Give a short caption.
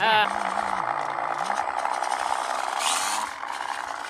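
Scale RC crawler with metal axles and shafts being driven: its electric motor and gearing whir steadily.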